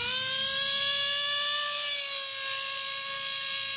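Traxxas Nitro Rustler RC truck's TRX 2.5 two-stroke nitro engine at full throttle, a loud, high-pitched wail that climbs in pitch over the first half second and then holds steady at top speed.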